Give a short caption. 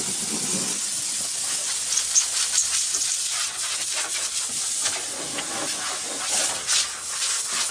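Compressed-air blow gun on an air hose hissing loudly as it blows out a car trunk.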